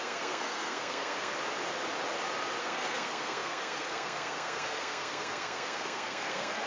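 Steady rush of running water, an even hiss that holds at one level throughout.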